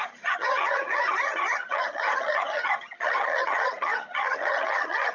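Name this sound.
dog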